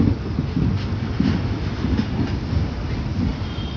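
Railway coaches rolling past on the adjacent track, wheels rumbling and clattering irregularly over the rails.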